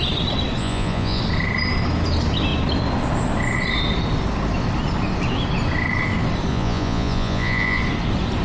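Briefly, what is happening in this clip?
Frogs calling.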